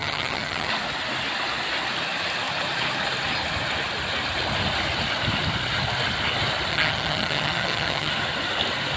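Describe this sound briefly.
Muddy rainwater rushing and splashing along a swollen drainage ditch, a steady rush of water.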